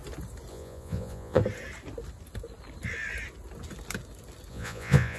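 Crows cawing, two harsh caws about three and five seconds in, mixed with sharp clacks of kitchen tongs setting mushrooms into an air-fryer basket; the loudest clack comes near the end.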